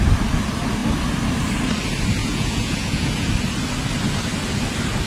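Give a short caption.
Small waterfall pouring into a rock pool: a steady rush of falling water with a deep rumble under it.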